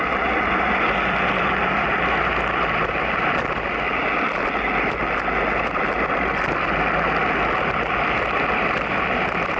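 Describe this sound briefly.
Steady rush of wind and road noise on a moving camera's microphone during a downhill ride on a mountain road.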